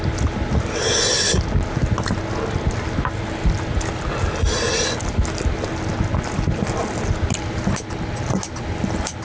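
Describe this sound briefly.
Close-up eating sounds: a man slurping ramen noodles and chewing.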